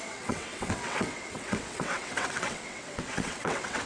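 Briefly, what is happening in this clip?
Irregular light clicks and knocks as a curved steel knife blade is wiped down with a cloth and shifts against a tiled worktop.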